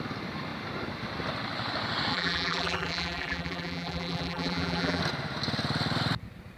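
Small motorcycle engines running as motorbikes cross over a railway level crossing, growing louder as one passes close by, with a sharp click about two and a half seconds in. The sound cuts off suddenly near the end.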